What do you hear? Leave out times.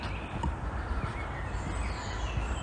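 Birds chirping and singing over a low steady rumble, with a few footsteps on a dirt path.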